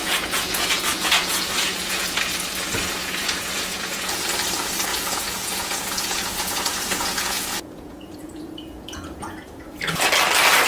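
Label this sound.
water tap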